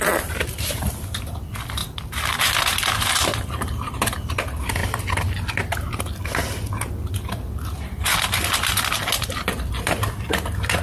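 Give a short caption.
A dog eating dry kibble from a metal bowl: irregular crunching bites and chewing.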